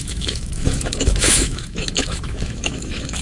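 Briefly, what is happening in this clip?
Close-miked eating sounds: irregular bites, crunches and chewing.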